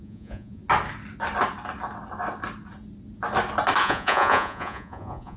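Thin plastic body shell of a 1/18-scale Haiboxing Hailstorm RC car crinkling and clattering as it is handled and pressed down onto the chassis. Irregular scratchy handling noises, loudest from about three and a half to four and a half seconds in.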